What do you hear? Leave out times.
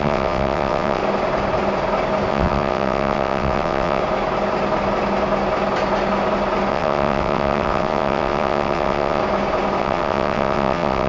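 Steady mechanical drone like a running engine, holding one even pitch.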